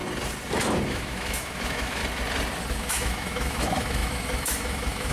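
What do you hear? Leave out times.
Small dump truck's engine running at low speed as it creeps over a rough dirt track.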